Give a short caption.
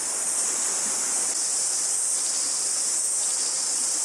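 A steady, high-pitched chorus of insects over the rushing of a rocky bush stream.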